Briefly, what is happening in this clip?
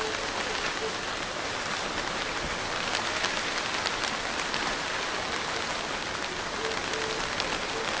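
Steady rain falling without let-up: an even hiss of rainfall with many separate drops ticking through it.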